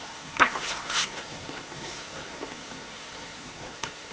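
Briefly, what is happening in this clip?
Two pages of a hardcover photo album turned by hand, each a short rustling swish of paper.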